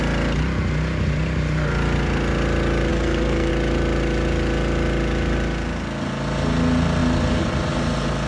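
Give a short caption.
A small engine running steadily and loudly.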